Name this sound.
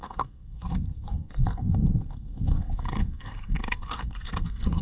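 dog chewing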